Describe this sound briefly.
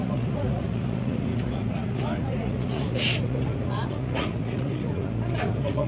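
Steady low drone of a sightseeing cruise boat's engine, with indistinct voices talking over it.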